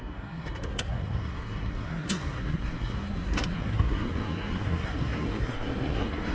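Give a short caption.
A scooter rolling over rough paving: a rumble of wheels and frame vibration.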